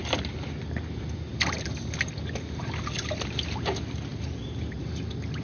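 Shallow water trickling and sloshing in the bottom of a boat full of live shrimp, faint, with a few scattered small splashes and clicks.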